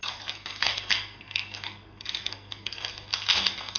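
Crinkling and tearing of the plastic wrapper on an LOL Surprise toy ball as it is peeled open by hand: a string of crackly rustles, loudest about a second in and again near the end.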